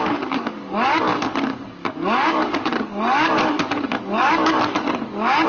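Lamborghini Huracán V10 being revved while stationary, in quick blips about once a second, each a sharp rise in revs that then falls back.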